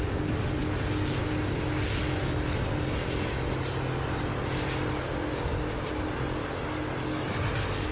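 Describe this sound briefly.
A machine running steadily: a constant hum holding one unchanging tone, with some wind hiss over it.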